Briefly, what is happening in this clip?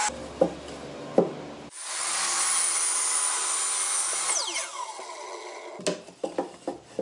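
A run of woodworking power tools.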